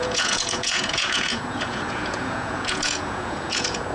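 Small loose fingerboard parts clicking and rattling against each other inside a small box as it is handled: a quick flurry of light clicks in the first second and a half, then two short bursts near the end.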